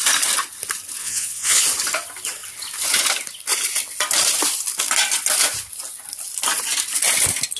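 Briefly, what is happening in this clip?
Litter being picked up by hand and dropped into a woven plastic sack: irregular clinks of glass bottles and cans and crinkling of plastic and sacking, over a steady high hiss.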